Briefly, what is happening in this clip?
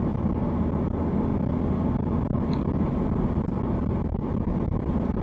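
Car engine and tyre rumble heard from inside the cabin while driving on a paved road, a steady low hum whose pitch shifts a little several times.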